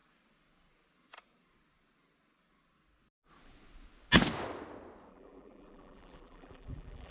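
A single shotgun shot about three and a half seconds in, its echo trailing off over the next second. A short sharp click comes about a second in.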